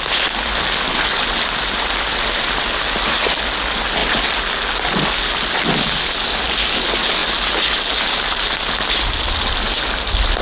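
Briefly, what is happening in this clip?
Seafood paella simmering and sizzling in a large pan over a wood fire: a steady bubbling hiss full of sharp crackles and pops.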